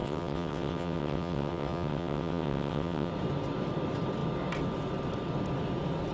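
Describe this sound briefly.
Airbus A320 cabin noise while taxiing: a steady hum of the engines and airflow with the rumble of the wheels on the taxiway, a faint steady whine, and a few light clicks.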